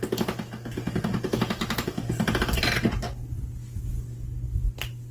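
Hand-cranked pasta machine being turned as polymer clay is rolled through it: a rapid run of clicks for about three and a half seconds, then a single click about four and a half seconds in.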